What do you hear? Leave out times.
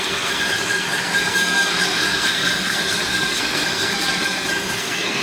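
Machine-shop noise from a line of lathes and metal-working machines machining hydrant parts: a steady hum with high, shifting squeals and whines.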